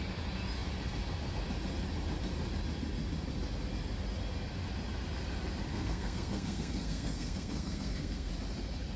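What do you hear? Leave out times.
Train rolling past on the main line, a steady noise of wheels on rail.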